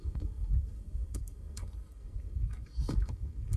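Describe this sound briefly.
Wind buffeting the microphone with a steady low rumble.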